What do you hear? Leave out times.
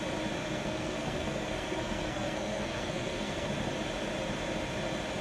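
Propane torch firing into a small homemade high-temperature-cement forge, making a steady, unbroken rushing hiss of flame.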